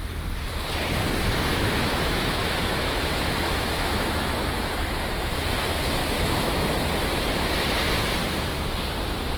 Tamsui Fisherman's Wharf, New Taipei City - On the beach
On the beach, Sound of the waves
New Taipei City, Taiwan, January 2017